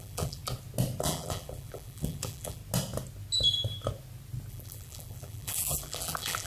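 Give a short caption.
Wire whisk stirring thick chocolate pastry cream in a stainless steel saucepan.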